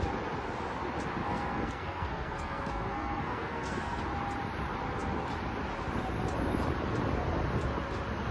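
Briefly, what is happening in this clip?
St. Louis MetroLink light-rail train pulling into the station.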